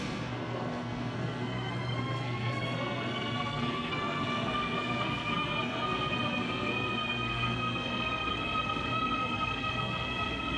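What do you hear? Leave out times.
Santiago Metro AS-14 electric train pulling out, its traction motors whining in several tones that rise slowly in pitch as it picks up speed, over a steady low hum.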